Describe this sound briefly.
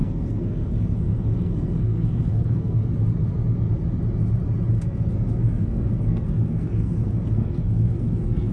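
Steady low rumble of an Airbus A380's engines and rushing air, heard inside the passenger cabin during the climb after takeoff.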